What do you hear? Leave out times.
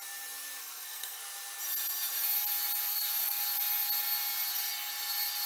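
Kity table saw running with a steady whine, ripping three strips from a 12 mm chipboard board one after another.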